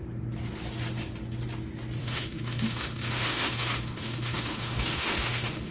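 Packing material crinkling and rustling as an item is unwrapped inside a cardboard box. It starts about half a second in and is loudest in the middle.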